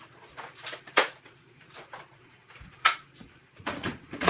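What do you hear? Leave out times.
Irregular sharp clicks and knocks, about a dozen scattered through.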